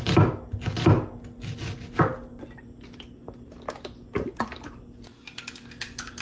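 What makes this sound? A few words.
knife chopping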